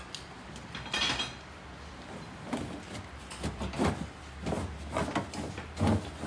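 A series of knocks and clatters from metal parts and tools being handled, the loudest about three and a half and five and a half seconds in, over a faint low steady hum.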